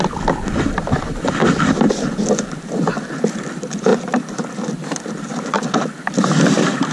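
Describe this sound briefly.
Wet rope being hauled in hand over hand over a boat's side and piling into the hull: a steady stream of irregular small knocks, rubs and drips of water.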